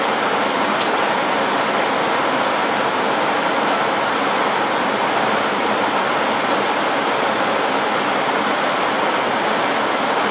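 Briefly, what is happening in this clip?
Steady rushing airflow of a laboratory hood's blower.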